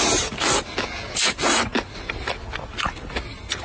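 A person slurping hot and sour noodles off chopsticks in several loud sucks over the first two seconds, then chewing with short, wet clicks.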